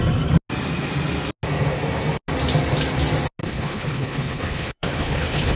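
Water running from a bathtub tap into the tub, a steady hiss heard in several short pieces broken by abrupt cuts, loudest about two and a half seconds in.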